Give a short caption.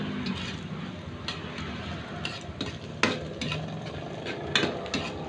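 Pork intestine pieces sizzling in hot oil in an aluminium wok while a metal spatula stirs and scrapes them, with irregular sharp clinks of the spatula against the wok over a steady sizzle.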